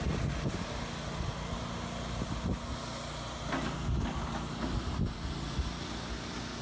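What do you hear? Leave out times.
Stand-on compact tracked loader's small engine running steadily, fading as the machine drives away.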